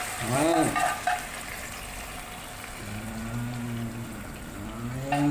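Hot pan sauce poured from a frying pan onto a plate of fried meat pieces: a faint hiss and trickle of liquid, with a few light clicks about half a second in.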